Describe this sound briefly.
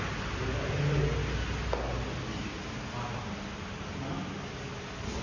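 Steady hiss of rain, with indistinct voices of people talking in the background.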